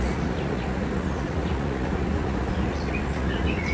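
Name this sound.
bird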